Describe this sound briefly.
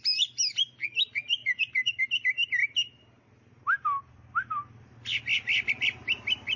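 Cucak ijo (green leafbird) singing in full voice: phrase after phrase of fast chirps and trills, with runs of rapid clicking notes and short pauses between phrases.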